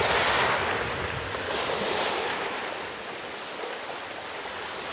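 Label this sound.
water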